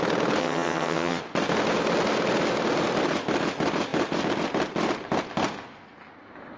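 Barrel bomb exploding: a sudden, very loud blast followed by about six seconds of dense noise full of irregular sharp cracks, which falls away near the end.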